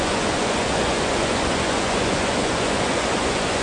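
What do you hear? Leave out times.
A fast river running white over rapids: a steady, even rush of water with no breaks.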